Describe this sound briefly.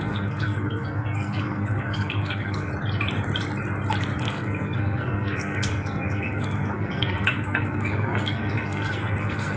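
Aquarium water trickling and dripping steadily with small crackling drips, over a low steady pump hum.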